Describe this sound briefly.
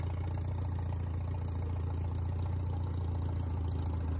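Antique tractor's engine running steadily through its open vertical exhaust stack while the tractor is driven along.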